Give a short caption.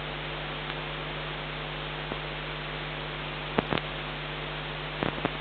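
Steady electrical hum and hiss from a security camera's microphone.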